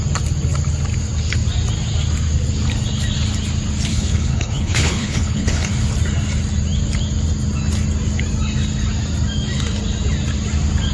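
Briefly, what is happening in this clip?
Macaque eating ripe mango, chewing and smacking on the soft flesh: faint scattered clicks and smacks over a steady low hum.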